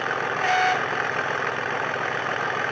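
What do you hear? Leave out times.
DCC sound decoder in a model Class 37 diesel locomotive, playing through an EM2 speaker.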